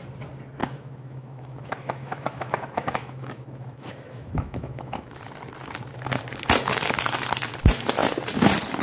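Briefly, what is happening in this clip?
Clear plastic shrink-wrap being cut with a knife and peeled off a boxed product pack.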